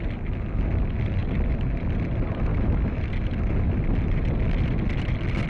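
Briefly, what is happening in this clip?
Steady wind rumble on the microphone of a camera on a moving bicycle, mixed with the running engines of slow traffic alongside.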